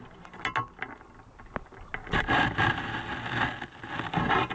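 Shallow lake water sloshing and splashing as someone wades through it, with a few sharp knocks, the loudest a little over two seconds in.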